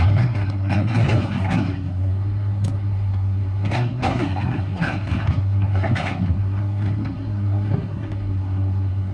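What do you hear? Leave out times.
Komatsu crawler excavator's diesel engine running steadily under load while the steel bucket digs into a bank of earth and rock. Repeated bouts of scraping and knocking come from the bucket teeth striking and dragging through stones.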